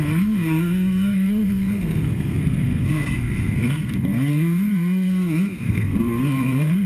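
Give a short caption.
Two-stroke motocross bike ridden hard around a track, the engine revving up and down over and over with the throttle and gear changes, mixed with wind noise on the helmet-cam.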